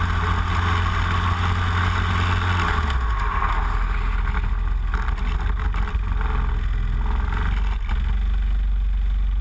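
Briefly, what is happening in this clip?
Racing kart engine running at speed around a circuit.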